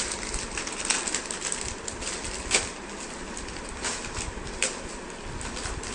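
Plastic snack wrappers and cardboard packets crinkling and rustling as they are handled and torn open, with scattered sharp crackles.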